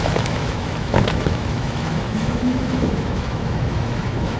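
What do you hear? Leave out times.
Wind rushing over the microphone above a steady low machinery hum.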